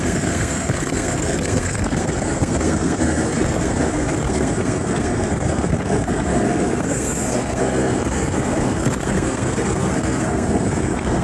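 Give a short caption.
Aprilia RS125's two-stroke single-cylinder engine running at road speed, mixed with wind buffeting on the microphone.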